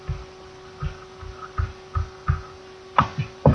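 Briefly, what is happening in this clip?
Irregular clicks and taps of typing on a computer keyboard, in uneven runs with short pauses, over a steady electrical hum.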